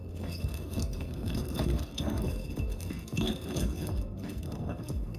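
Stems of winter greenery rustling and clicking against a white vase as they are pushed in and adjusted, with one sharper click about three seconds in.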